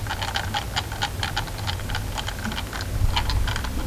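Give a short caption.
Small motorized display turntable rotating: faint, quick, irregular ticking from its gear drive over a low hum.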